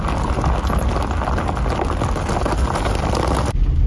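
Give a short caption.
Small 4x4 car driving along a rough gravel track: a low engine rumble under crunching gravel and rattling knocks.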